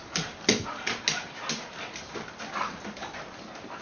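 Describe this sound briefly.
Two dogs playing.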